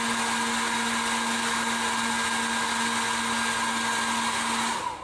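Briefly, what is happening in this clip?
Super Beast load tester in the meter socket switched on and off repeatedly, running with a steady whir and hum while it draws a heavy test load.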